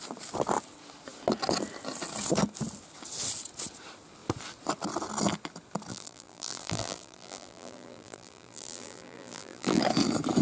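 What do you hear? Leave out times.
Gloved hands handling and shifting chunks of quartz: irregular scrapes and crunches of rock against rock and dry leaf litter.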